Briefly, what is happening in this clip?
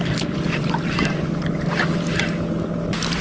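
Steady low hum of an electric trolling motor running, with a few faint ticks over it.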